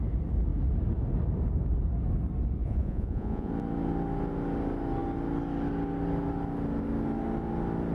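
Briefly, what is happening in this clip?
New York subway trains in an underground station. It opens with a deep rumble as an A train pulls out.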